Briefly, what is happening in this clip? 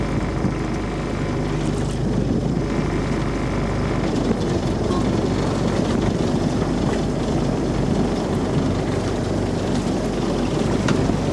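Motorboat engine running steadily under way.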